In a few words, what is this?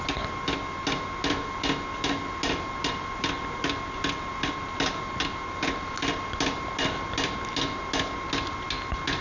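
power hammer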